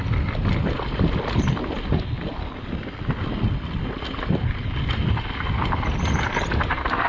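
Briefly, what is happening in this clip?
Riding wind buffeting the action camera's microphone as a Radon Swoop enduro mountain bike descends a rough trail at speed, with repeated knocks and clatters from the bike and its tyres over the ground.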